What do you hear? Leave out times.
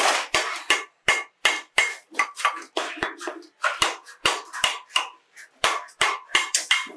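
Hand shears cutting a galvanized steel sheet.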